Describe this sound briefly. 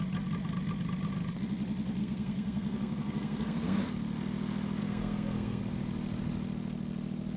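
Saito FG60R3 three-cylinder four-stroke gas radial engine of a giant-scale RC P-47 idling steadily on the ground.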